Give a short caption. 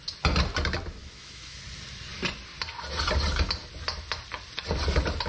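Wooden spoon stirring onions and spices frying in a wok.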